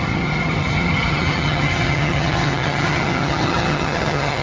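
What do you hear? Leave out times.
A4 Pacific steam locomotive 60007 Sir Nigel Gresley, with Class 47 diesel 47810 also on the train, approaching at the head of a charter train. The sound of the locomotive and its train grows steadily louder as it comes nearer.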